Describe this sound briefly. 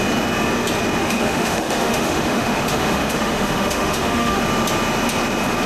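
Plastic sheet extrusion line machinery running steadily: a continuous low hum with a high whine on top and faint scattered ticking.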